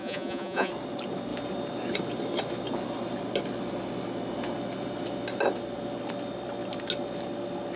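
Knife and fork clicking and scraping on a ceramic plate as small roasted potatoes are cut: about half a dozen light, separate clicks, over a faint steady hum.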